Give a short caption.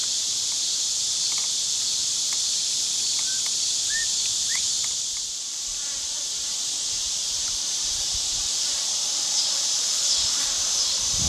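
A steady high drone of insects calling from the grass, with a few faint short bird chirps.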